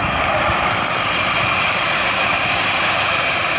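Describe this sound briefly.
Alstom Citadis tram running on its rails at a distance, a steady hiss and rumble that eases slightly as it moves away.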